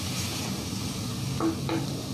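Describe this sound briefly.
Shredded cabbage sizzling in hot oil in a metal kadai as a wooden spatula stirs it, with scattered knocks and scrapes of the spatula against the pan.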